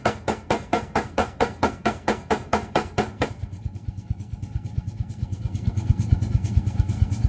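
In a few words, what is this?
power hammer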